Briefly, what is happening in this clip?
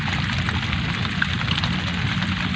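Light rain falling steadily: an even hiss with scattered fine ticks of single drops, over a steady low rumble.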